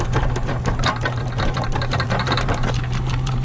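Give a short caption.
Electric anchor windlass lowering the anchor: a steady motor hum under a rapid clatter of chain links running out over the gypsy.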